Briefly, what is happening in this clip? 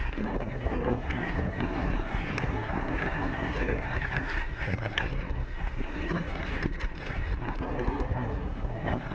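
Wind buffeting the microphone of a chest-mounted GoPro Hero3 as the bike rides along: a loud, steady rushing noise, heaviest in the low end, with no let-up.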